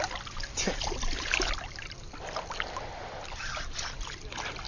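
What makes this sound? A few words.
fish splashing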